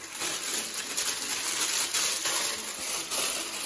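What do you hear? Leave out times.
Rustling and light clinking of items being handled at a kitchen counter while breakfast is made: a steady run of small, scattered ticks and rustles.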